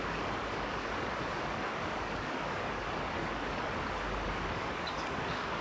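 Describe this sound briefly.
A river's water rushing steadily, with faint, short high chirps now and then.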